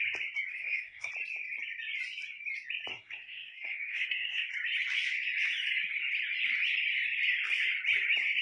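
A large brood of about two-week-old ducklings peeping together in a dense, unbroken high chorus, with light knocks scattered through it.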